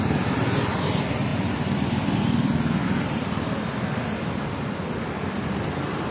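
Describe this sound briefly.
Steady road traffic on a busy highway.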